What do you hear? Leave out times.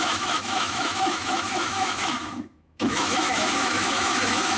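Electric mixer-grinder running at full speed, its blades grinding plums and sugar into a paste in the steel jar.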